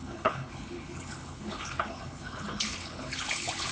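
Water running from a tap and splashing onto a small plastic part being rinsed under it, the hiss growing louder in the last second or so, with a few light clicks of handling.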